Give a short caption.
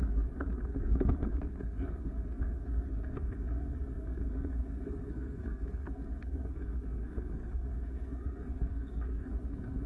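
Steady, muffled rumble of wind and movement on a camera travelling along a dirt trail, with a few light knocks.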